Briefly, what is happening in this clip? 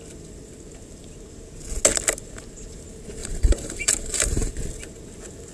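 Small birds landing on and flying off a plastic bottle feeder of sunflower seeds.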